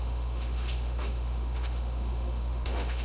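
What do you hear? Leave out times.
Kitchen room tone.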